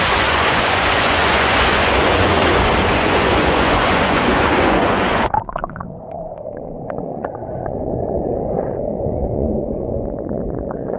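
Creek water rushing, picked up close by a GoPro on a fishing pole. A little under halfway through the camera goes under the surface and the sound turns suddenly muffled and quieter: the dull underwater wash of the current with scattered faint clicks.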